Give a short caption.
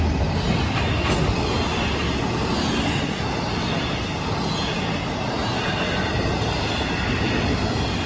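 Florida East Coast Railway intermodal freight cars rolling steadily past, their wheels running on the rails in a continuous rumble with a faint high squeal.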